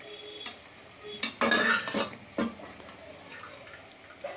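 Kitchen utensils knocking and scraping against a non-stick frying pan in a short clatter about a second in, with a smaller knock near the end.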